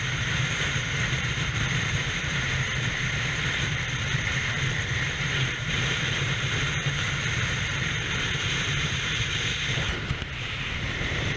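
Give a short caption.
Steady rush of wind over a moving camera's microphone, mixed with the roar of freeway traffic passing close by.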